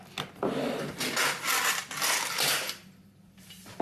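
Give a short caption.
Irregular knocks, clicks and thuds of objects being handled and set down on a hard surface, with short stretches of scraping or rustling between them.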